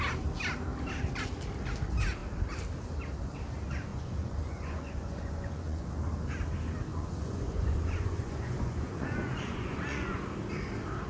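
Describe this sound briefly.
Crows cawing.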